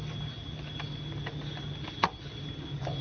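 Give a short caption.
Plastic fan blades of a small hanging Profan propeller fan being pushed into the motor hub, giving a few sharp clicks.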